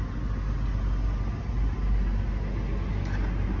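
Steady low rumble inside the cabin of a 2016 Toyota 4Runner, its 4.0-litre V6 idling.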